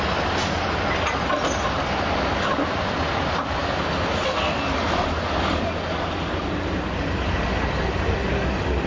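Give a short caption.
Semi truck's diesel engine running steadily, with several short sharp sounds on top.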